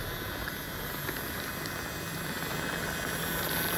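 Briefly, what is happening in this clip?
Small battery-powered electric motor of an Imaginarium Express wooden Shinkansen N700 toy train whirring steadily as the train runs along plastic track, with a few light clicks from the wheels.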